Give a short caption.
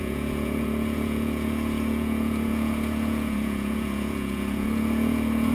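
Can-Am Renegade 500 ATV's single-cylinder engine running at steady part throttle while wading up a shallow creek.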